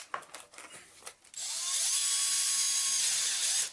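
A few handling clicks, then a Porter-Cable cordless drill spins up about one and a half seconds in and drives a 3/4-inch screw through the vise's base into a wooden board. It runs steadily for about two seconds and stops just before the end.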